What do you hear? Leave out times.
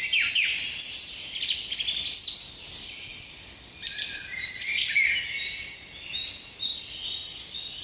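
Several songbirds chirping and singing, with many short overlapping calls.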